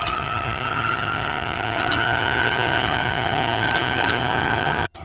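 Boeing 757 jet engines at high power as the airliner accelerates along the runway on its takeoff roll: a steady jet noise with a whine that rises slowly in pitch. The sound drops out abruptly for a moment near the end.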